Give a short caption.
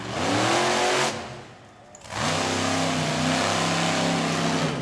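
Monster truck engines revving hard, the pitch rising and falling again and again as Grave Digger spins donuts.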